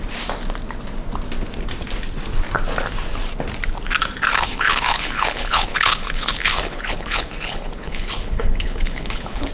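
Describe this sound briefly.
A raccoon crunching and chewing crisp cheese puffs.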